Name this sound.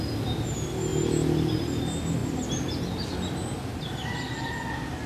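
birds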